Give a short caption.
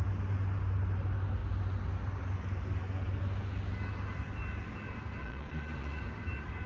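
Grade-crossing warning bell ringing steadily over a low rumble.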